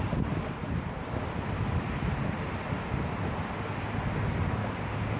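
Wind buffeting the microphone over steady road traffic noise from cars passing on a bridge roadway.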